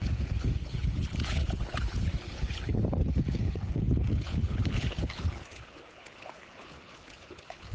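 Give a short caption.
Wind buffeting the microphone in gusts.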